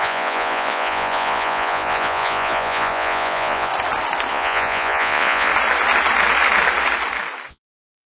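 Audience applause: many hands clapping at once, swelling a little toward the end and then cutting off suddenly.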